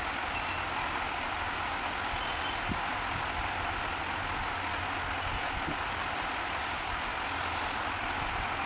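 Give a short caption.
Steady low rumble and hiss of background noise, like a distant engine or a running fan, with occasional faint ticks.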